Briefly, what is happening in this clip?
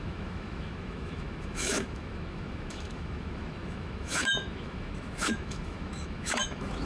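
A large curved kitchen knife slicing raw vegetables, potato and zucchini, on a wooden cutting board.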